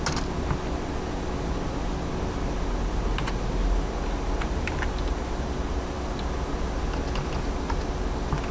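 Computer keyboard keys clicking now and then, about ten scattered keystrokes, over a faint steady hiss and low hum.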